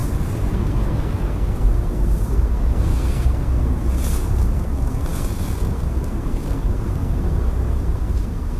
Inclinado Park, Topógrafos, Panorama, León, Gto., Mexico - Parque inclinado a las seis treinta y nueve de la mañana.
Some birds and urban noises at six thirty-nine in the morning at Inclinado Park.
I made this recording on April 13th, 2019, at 6:39 a.m.
I used a Tascam DR-05X with its built-in microphones and a Tascam WS-11 windshield.
Original Recording:
Type: Stereo
Algunas aves y ruidos urbanos a las seis y treinta y nueve de la mañana en el Parque Inclinado.
Esta grabación la hice el 13 de abril 2019 a las 6:39 horas.
Guanajuato, México, 13 April 2019, 06:39